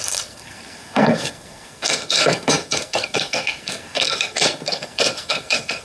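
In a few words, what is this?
pouring water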